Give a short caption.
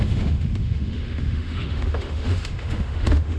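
Wind buffeting the microphone of a moving mountain-bike camera, a steady low rumble, with the bike's rattles and sharp knocks as it rolls over a dirt singletrack.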